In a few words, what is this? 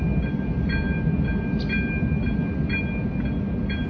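crossing bell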